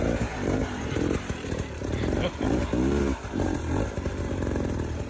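Enduro dirt bike engine revving in short bursts as the bike is forced up a rocky climb. The strongest rev rises and falls about two and a half seconds in.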